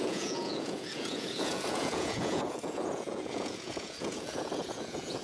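1/8-scale brushless electric on-road RC cars racing past on asphalt: a steady rush of tyre and drivetrain noise, with faint high whines that glide in pitch.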